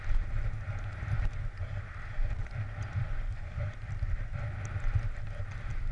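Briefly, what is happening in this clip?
Wind buffeting a helmet-mounted camera's microphone as a skier descends, a loud gusting rumble, with the hiss and scrape of skis running over snow underneath.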